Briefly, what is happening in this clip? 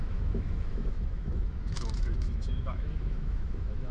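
Steady low rumble of engine and tyre noise heard from inside a moving car's cabin, with a few faint ticks and knocks.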